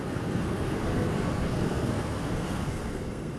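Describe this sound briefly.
Ocean surf breaking and washing over rock ledges.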